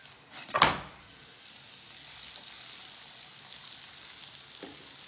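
A paratha is turned over in a nonstick frying pan, with a sharp thump about a second in, then it sizzles steadily as it fries in ghee.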